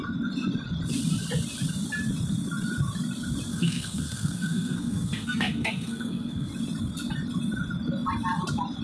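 Wok range at work: water running from the range's tap into its basin over the steady rush of the burners, with metal ladles and wire strainers clinking a few times.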